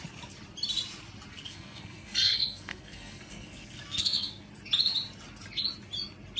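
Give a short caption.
Parisian frill canaries chirping and calling in many short, separate notes, some sliding down in pitch, over a steady low background hum.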